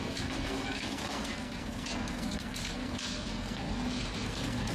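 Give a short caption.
High-reach demolition excavator's hydraulic crusher jaws biting into reinforced concrete: continuous crunching and cracking with rubble falling, over the steady drone of the machine.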